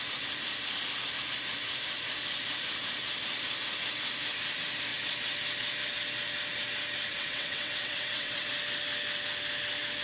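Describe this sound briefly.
Small vacuum cleaner running steadily with a steady whine, its suction driving a Lego two-cylinder oscillating piston engine.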